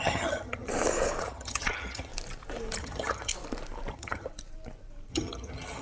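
Close-miked wet chewing and mouth sounds of someone eating soft beef bone marrow, with scattered short sharp clicks throughout.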